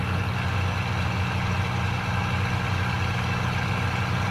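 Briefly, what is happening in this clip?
P-51 Mustang's V-12 piston engine and propeller droning steadily in cruise flight, heard from inside the cockpit.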